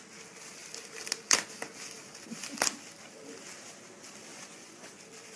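Bubble wrap and packing wrap rustling and crinkling as an item is unwrapped by hand, with a few sharp crackles, the loudest about one and a half seconds in and again near three seconds in.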